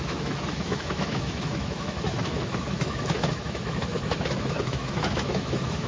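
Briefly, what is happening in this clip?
Train running along a miniature steam railway, heard from a carriage behind the steam locomotive: a steady running noise with scattered irregular clicks from the wheels on the track.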